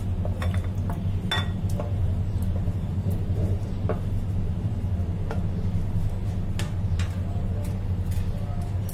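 A spatula scraping cooked vegetables out of a pan into a glass bowl of beaten eggs: scattered clinks and knocks of the spatula and pan against the bowl, one louder about a second in, over a steady low hum.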